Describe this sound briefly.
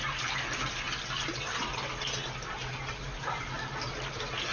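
Tap water running steadily into a metal cooking pot, splashing over the pieces of meat inside.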